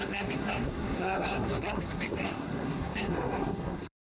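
Motorcycle engine idling steadily, with people talking close by over it.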